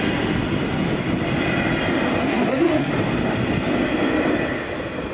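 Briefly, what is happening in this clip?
SJ InterCity passenger train passing over a level crossing, its wheels running on the rails.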